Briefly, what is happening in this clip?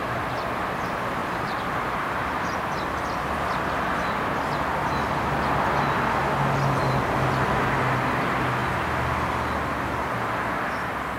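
JR West 113-series electric train pulling away and rolling toward the microphone.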